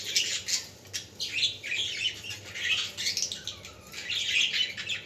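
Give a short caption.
Several caged budgerigars chattering and chirping without a break, a busy warble mixed with sharper chirps and squawks.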